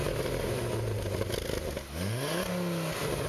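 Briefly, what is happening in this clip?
2009 Ford Focus ST's turbocharged 2.5-litre five-cylinder engine revved repeatedly at standstill through a Milltek turbo-back de-cat exhaust.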